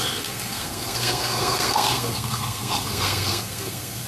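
Chef's knife sawing through a grilled sourdough sandwich's toasted crust on a wooden cutting board, faint and scratchy, with one sharp tap about two seconds in.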